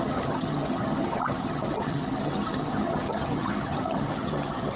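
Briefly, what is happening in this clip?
LED ultrasonic mist maker (fogger) running in water: a steady low hum, with scattered drips and plinks of water.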